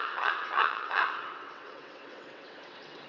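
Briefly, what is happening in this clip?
A crow cawing.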